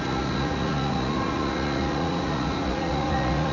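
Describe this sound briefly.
Steady machine hum with several fixed tones from a powered-up Ikegai TU-30LL CNC lathe standing idle.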